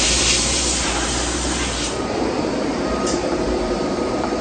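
Bead-blast cabinet at work on a rusty pinball lock bar: the blast gun's hiss of air and media stops about half a second in, leaving a steady lower rush of the running cabinet equipment, with a faint steady whine near the end.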